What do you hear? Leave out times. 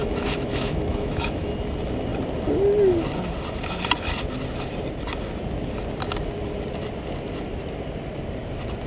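Wind rushing over the microphone of a pole-held camera on a paraglider in flight, a steady low rumbling hiss.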